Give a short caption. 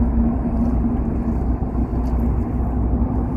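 Boat engine running steadily with a constant low hum, over wind and water noise.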